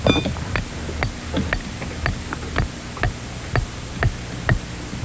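A hammer striking a hand-held metal rod in a steady rhythm, about two sharp metallic blows a second, each with a brief ring.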